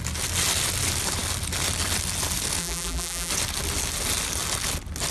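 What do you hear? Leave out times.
Clear plastic wrapping crinkling as hands work it loose around a baseball.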